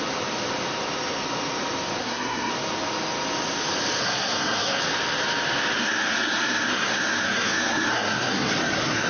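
Bombardier Innovia Metro 300 light-rail train pulling out of an elevated station, running with a steady whir. A mid-pitched whine grows louder through the second half.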